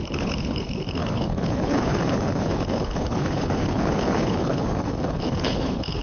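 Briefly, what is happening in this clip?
Steady rush of wind over the onboard camera of a Multiplex Cularis model glider in flight.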